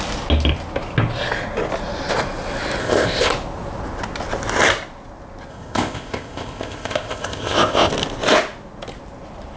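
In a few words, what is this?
plastic bag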